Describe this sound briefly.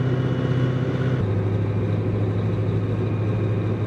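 Amphibious Assault Vehicle's diesel engine running steadily with a deep hum. Its pitch and tone change abruptly a few times.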